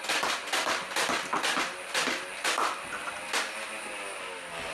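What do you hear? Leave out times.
Nerf blaster firing a quick string of foam darts.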